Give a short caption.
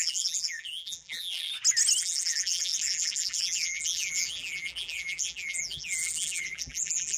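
Many small songbirds chirping and twittering at once in a dense, busy chorus: high rapid twitters with repeated runs of quick down-slurred notes. It is a noisy-bird lure recording, played to draw wild birds in.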